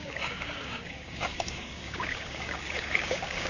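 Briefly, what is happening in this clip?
River water sloshing and lapping, with small scattered splashes and drips, around a person standing and moving waist-deep.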